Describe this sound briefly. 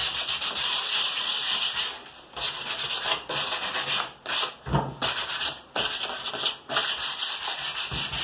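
A small wooden piece sanded by hand with 150-grit sandpaper.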